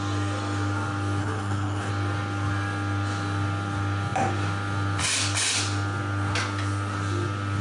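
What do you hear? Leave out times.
SV Italia two-group espresso machine humming steadily as its pump pushes two espresso shots through. A few clinks and knocks from milk jugs being handled.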